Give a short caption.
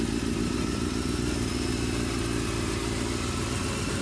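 Honda CBR600F inline-four idling steadily through an Akrapovic carbon slip-on muffler, an even, settled idle that the owner rates as good.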